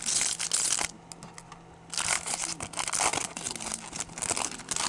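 Foil wrapper of an Upper Deck baseball card pack being torn open and crinkled. There is a short bout of crackling tearing about a quarter second in, then a longer stretch of tearing and crinkling from about two seconds in.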